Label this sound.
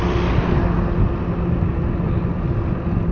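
wind noise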